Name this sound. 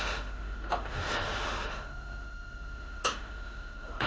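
knocks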